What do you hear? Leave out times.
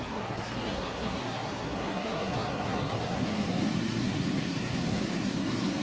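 Steady outdoor background noise by a river.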